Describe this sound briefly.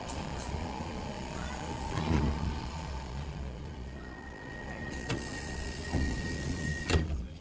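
Stockholm metro train on the blue line running through the station.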